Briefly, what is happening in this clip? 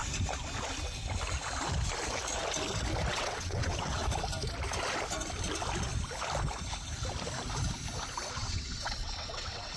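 Feet wading through shallow sea water, with irregular splashes and sloshing, and gusts of wind buffeting the microphone.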